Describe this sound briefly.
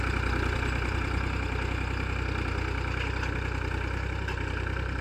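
Ford 3000 tractor engine running steadily under load as it pulls a heavy seven-disc implement through hard, stony ground, growing fainter as the tractor moves away.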